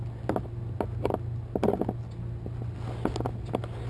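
Screwdriver working a footpad screw on a twin-tip kiteboard: a string of irregular short clicks and taps as the tool seats and turns and is handled against the pad and board.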